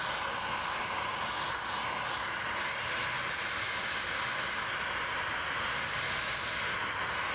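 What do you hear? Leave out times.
Handheld hot air gun running, a steady rushing blast of air with a faint high whine, as it is passed over a black plastic bumper step.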